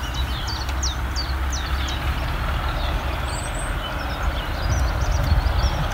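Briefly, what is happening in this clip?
Small birds chirping and singing, many short quick calls, over a steady low rumble and background hiss.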